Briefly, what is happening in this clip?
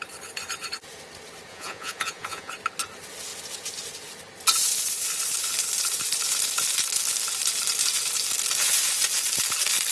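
Oil heating in a non-stick wok starts to crackle and spit.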